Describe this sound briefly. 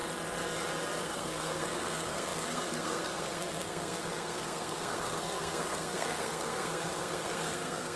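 Honey bees buzzing at the hive entrance, a steady wavering hum.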